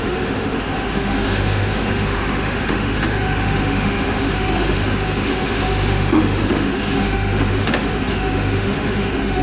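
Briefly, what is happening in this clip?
Steady machine drone, even and unchanging, with a couple of small knocks over it.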